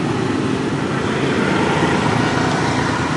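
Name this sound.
vehicle engine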